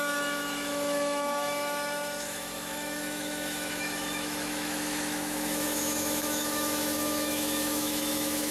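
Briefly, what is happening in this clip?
Ceramic-bearing spindle of a 5.0 Robotics Model 8 CNC router milling 20 mm C250 aluminium plate with an end mill: a steady high spindle whine over the hiss and chatter of the cut.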